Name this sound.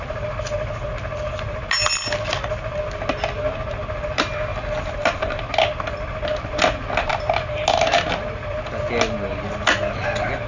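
hand tools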